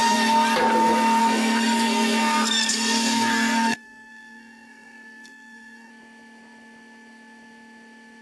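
Engine and hydraulics of a grapple machine running, the pitch climbing and falling back as the boom works, with a short squeal about two and a half seconds in. The sound cuts off suddenly a little before halfway, leaving only a faint steady hum.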